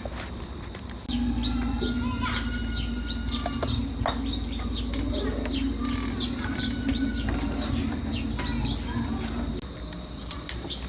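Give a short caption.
Insects droning steadily at a high pitch, with a few sharp clinks of a metal spoon against a bowl as minced pork is seasoned and stirred.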